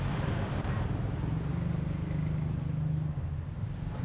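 Street traffic with a motor vehicle's engine running close by, a steady low hum that is strongest in the middle.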